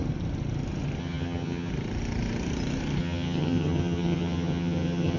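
A small engine running steadily, a low drone with street noise around it, growing a little louder about three and a half seconds in.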